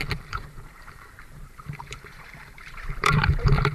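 River water splashing and sloshing around someone wading in the shallows, with a short run of louder, sharper splashes from about three seconds in.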